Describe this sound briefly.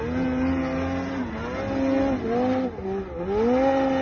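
Snowmobile engine revving hard in deep snow, its pitch rising and falling with the throttle.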